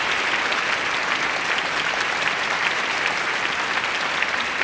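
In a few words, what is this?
audience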